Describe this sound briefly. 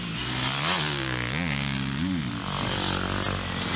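Enduro dirt bikes revving as they ride past on a gravel track, the engine pitch rising and falling with each throttle blip and gear change.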